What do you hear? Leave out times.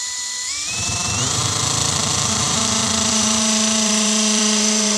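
Erbauer cordless drill boring into the side of a plastic dustbin.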